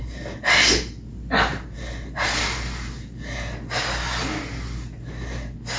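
A woman breathing hard from exertion during crunches: a sharp gasp about half a second in, then a run of long, noisy breaths out.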